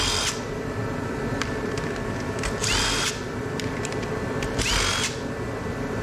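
Handheld power drill/driver run in three short bursts, each about half a second, spinning up with a rising whine to a steady pitch. It is backing screws out of LED light panels being dismantled. A steady low hum runs underneath.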